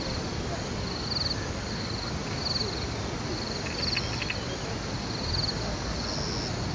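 Insects calling from the hillside: short pulsed chirps repeating about once every second or so, over a steady low rumble.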